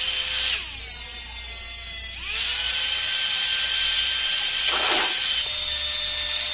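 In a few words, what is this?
electric motor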